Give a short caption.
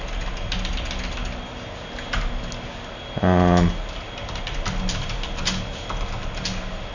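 Typing on a computer keyboard: soft, irregular key clicks.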